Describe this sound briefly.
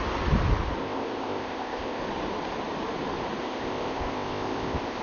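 River water rushing steadily, with wind buffeting the microphone in gusts.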